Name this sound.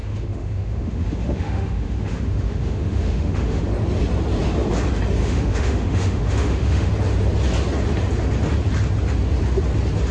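subway train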